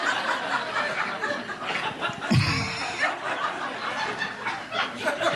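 Comedy club audience laughing at a punchline, a steady wash of many people's laughter with one louder burst nearly two and a half seconds in.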